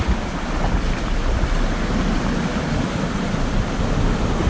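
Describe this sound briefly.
Steady rush of a fast-flowing creek, with wind buffeting the microphone.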